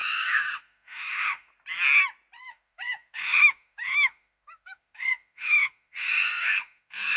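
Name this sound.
animal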